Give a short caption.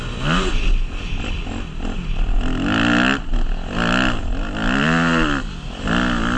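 Yamaha YZ250F four-stroke single-cylinder motocross engine being ridden hard. Its pitch rises and falls again and again as the throttle opens and closes and it shifts through the gears.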